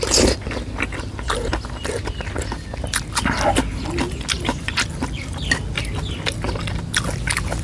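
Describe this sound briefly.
Close-up eating sounds of a man chewing and slurping spoonfuls of pig's-blood salad with cooked offal. There are many small wet mouth clicks.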